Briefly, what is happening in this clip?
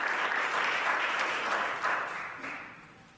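Audience applauding.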